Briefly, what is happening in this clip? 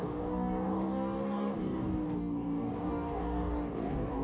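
Aprilia RSV4 RF's V4 engine pulling through the gears. Its pitch climbs.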